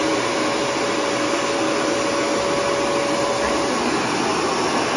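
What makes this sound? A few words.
extractor machine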